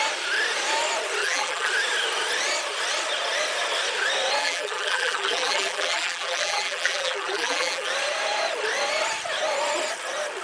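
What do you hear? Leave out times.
Traxxas E-Revo RC truck's brushless motor whining, its pitch constantly rising and falling as it is throttled hard through donuts, with the tyres spinning on loose dirt.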